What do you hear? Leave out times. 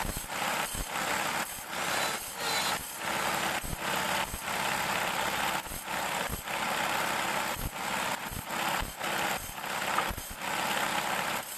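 A belt-driven table-saw arbor runs steadily while bandsaw blade teeth are ground against its spinning disc, giving a continuous grinding hiss.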